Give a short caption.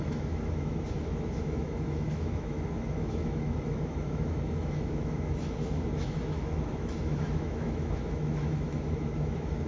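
Kukje AF350 tractor's diesel engine running steadily with an even low hum.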